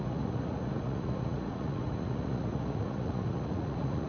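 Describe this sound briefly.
Steady cockpit noise of a Cessna Citation Mustang in flight: the constant rush of its two Pratt & Whitney PW615F turbofans and the slipstream, with a thin, steady high whine over it.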